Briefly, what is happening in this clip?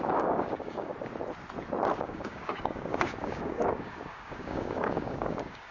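Wind buffeting the microphone of a hand-held camera, in uneven gusts with a few handling knocks and rustles.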